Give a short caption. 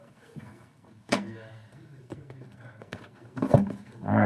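A shrink-wrapped cardboard trading-card hobby box being handled.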